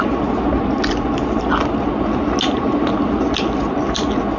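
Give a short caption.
A person eating by hand and chewing: short wet mouth clicks and smacks scattered irregularly, over a faint steady background hum.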